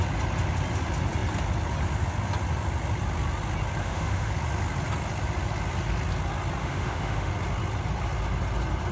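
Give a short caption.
Rice combine harvester's engine and machinery running steadily, a continuous low mechanical drone without a break.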